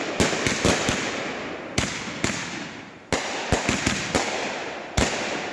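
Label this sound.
fireworks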